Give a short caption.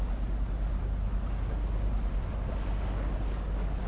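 Steady wind rumble on the microphone, with sea water splashing and washing around a small tour boat.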